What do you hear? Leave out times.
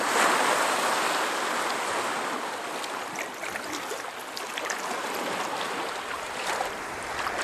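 Water lapping and splashing around a canoe under way on open lake.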